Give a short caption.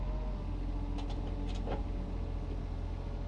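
Kubota mini excavator's diesel engine running steadily under hydraulic load while backfilling a trench with sand.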